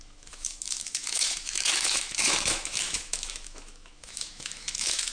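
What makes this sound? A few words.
card pack wrapper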